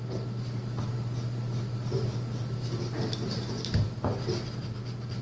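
Pencil drawing on paper: faint, irregular scratching strokes, with a light tap about three and a half seconds in and a steady low hum beneath.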